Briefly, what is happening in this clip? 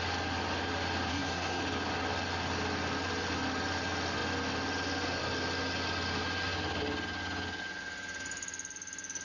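Mini milling machine (PM-25MV clone) taking a cut in a metal block with an end mill under liquid coolant: steady motor hum and cutting noise with a constant high whine.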